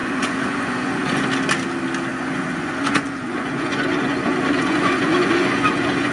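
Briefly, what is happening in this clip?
Kobelco SK045 mini excavator's diesel engine running at a steady speed while its tracks crunch and clank over a dirt road, with scattered knocks from the undercarriage.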